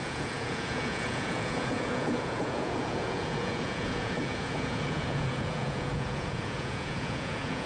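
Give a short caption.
Class 390 Pendolino electric train running past along the platform.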